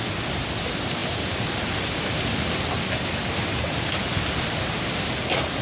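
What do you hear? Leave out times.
Heavy rain falling hard and steadily, with a few sharp taps.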